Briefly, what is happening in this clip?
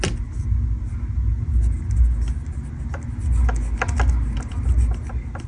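Handwriting: short, faint scratching strokes of a pen or marker at irregular intervals, over a steady low hum.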